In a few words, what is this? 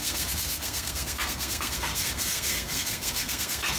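paintbrush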